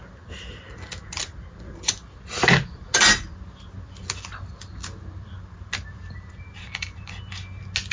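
Scattered light clicks and taps of hands working paper card stock and tape, with a few louder brief rustling strokes around two and a half seconds in.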